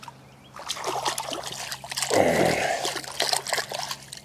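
Shallow river water splashing and trickling as a large carp is released by hand, with the biggest splash about two seconds in.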